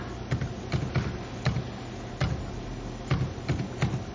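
Computer keyboard keys pressed one at a time while a mobile phone number is typed in: about nine separate sharp clicks at an uneven pace.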